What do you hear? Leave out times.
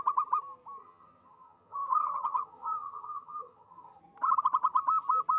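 Zebra dove (perkutut) singing: phrases of rapid staccato cooing notes, each run a fast, even string of clipped coos.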